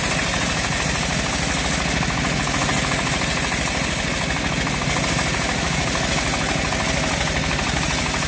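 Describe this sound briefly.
Homemade bandsaw mill running steadily, its engine humming and the band blade sawing through a large acacia log.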